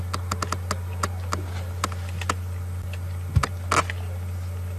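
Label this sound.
leopard chewing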